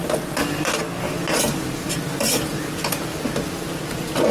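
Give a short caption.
Cooking utensils knocking, clinking and scraping against a metal cooking pot as food is stirred and lifted out, with irregular sharp clinks over a steady low background.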